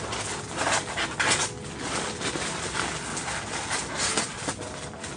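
Plastic wrapping crinkling and rustling in irregular swishes as hands unwrap a resin figure.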